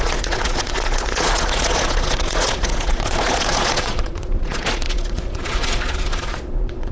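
Thin clear plastic wrapping crinkling and rustling as it is pulled off a folded felt mat. It is loudest about a second in and dies away near the end.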